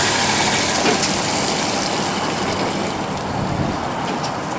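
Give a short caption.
Engines running as a ski boat is hauled out of the water on its trailer.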